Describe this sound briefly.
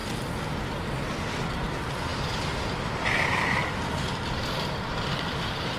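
Steady city street noise of traffic.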